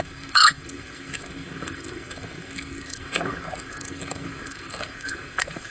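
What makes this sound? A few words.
ratchet wrench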